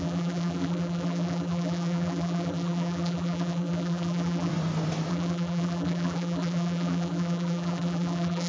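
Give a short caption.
Kitchen ventilation fan running with a steady low hum and an even hiss, unchanging throughout.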